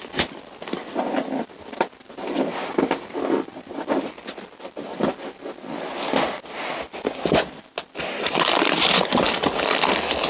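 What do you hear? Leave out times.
Package wrapping crinkling and rustling as it is handled and pulled open, with scattered sharp crackles and small knocks against the cardboard box.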